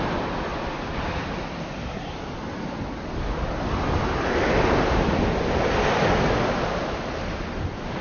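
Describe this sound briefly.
Small waves washing onto a sandy beach.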